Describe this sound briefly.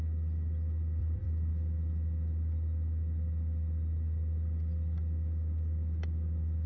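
Steady low drone inside an Airbus A320neo cabin standing at the gate, the aircraft's air supply and systems running.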